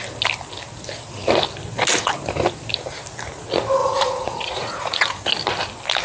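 Mouth chewing food close to the microphone: irregular wet clicks and crunches, the loudest crunch a little under two seconds in.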